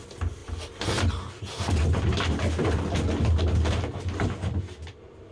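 Plastic storage tub and lid knocking, bumping and scraping against a bathtub in a rapid, loud scuffle while a feral cat is being trapped, dying down about four and a half seconds in.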